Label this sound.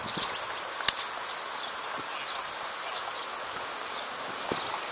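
golf swing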